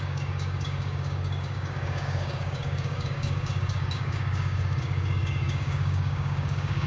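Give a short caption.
Approaching EMD GT22MC diesel-electric locomotive running with a steady low drone that slowly grows louder as it nears. Level crossing bells ring alongside it.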